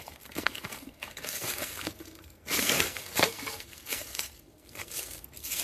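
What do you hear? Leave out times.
Footsteps on dry fallen leaves and loose broken debris, at a steady walking pace.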